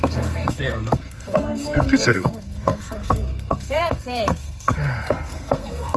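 A knife chopping food on a board, in steady, regular strokes about two to three a second.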